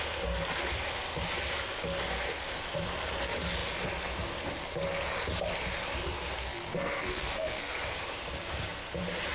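Chicken-neck curry sizzling in a metal wok in its final stage of cooking, while a wooden spatula stirs and scrapes through it. A few short knocks of the spatula on the pan, the loudest about halfway through.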